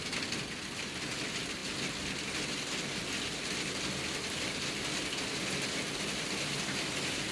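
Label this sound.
rain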